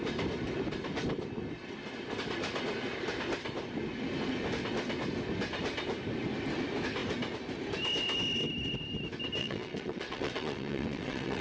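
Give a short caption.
Passenger coaches of an express train rolling past at speed.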